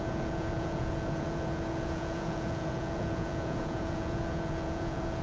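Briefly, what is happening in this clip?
Cooling fan of a Volvo B9TL Wright Eclipse Gemini double-decker bus whining at a steady pitch over engine and road noise inside the bus.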